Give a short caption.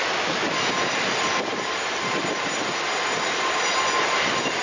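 A CSX train running past, heard over the steady rushing of a large waterfall.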